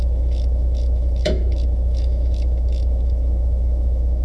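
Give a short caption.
Steady low rumble of an idling engine under rapid light clicking of a hand wrench working the bolts on a motorhome driveline's U-joint, with a couple of sharper metal clicks.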